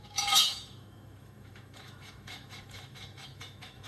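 A loud metallic clink with a brief ring as the securing pin and washer go onto the steel frame of a BION Fitness Air Walker E100. It is followed by a rapid run of light clicks as the knob-headed pin is turned in by hand.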